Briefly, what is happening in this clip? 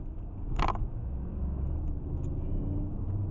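Steady low rumble of a car driving at low speed, heard inside the cabin. A few brief clicks or knocks come through it.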